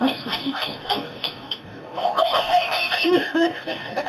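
Laughter in quick, rapid bursts that drop away briefly a little before the halfway point, then start up again.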